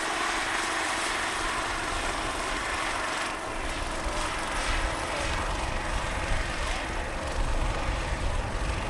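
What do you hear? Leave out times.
Turbine-powered large-scale RC Bell 206 JetRanger model helicopter in flight: a steady, high-pitched turbine whine over the beat of its 3.25 m main rotor. The sound builds as it climbs and passes.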